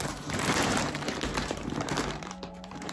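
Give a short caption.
Large plastic poly mailer package crinkling and rustling as it is handled and lifted.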